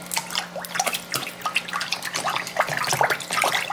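Water splashing and sloshing in a plastic tub in quick, irregular strokes as a gloved hand stirs hair dye into it to break up clumps.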